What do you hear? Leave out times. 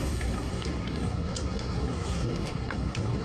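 People eating a rice meal: chewing, with scattered light clicks, over a steady low rumble.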